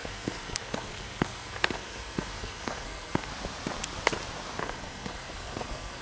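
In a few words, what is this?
footsteps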